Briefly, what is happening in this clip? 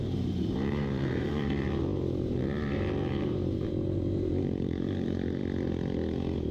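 Dirt bike engine running close under the rider on a rough dirt trail, its pitch rising and falling constantly as the throttle is worked.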